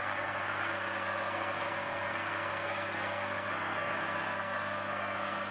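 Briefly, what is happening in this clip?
Diesel engine of a Dynapac single-drum road roller running steadily at constant speed, a continuous hum that barely changes.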